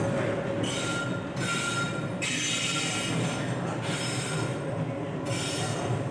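Passenger train rolling along the rails with a steady rumble, its wheels squealing high-pitched on the track in spells that come and go several times, loudest about two to three and a half seconds in.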